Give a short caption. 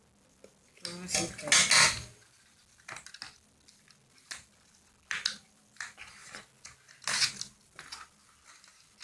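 Scissors cutting and tearing a cardboard box insert, in irregular crunches and snips with pauses between.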